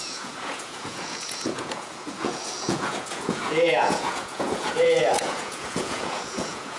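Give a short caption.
Three short, indistinct voice sounds, each with a bending pitch, over a low steady background.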